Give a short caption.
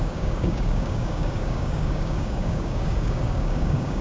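Steady low rumble inside a car driving along a snow-covered, unplowed road: engine and tyres running over packed snow, with no change in pace.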